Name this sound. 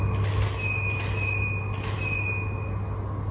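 camera shutter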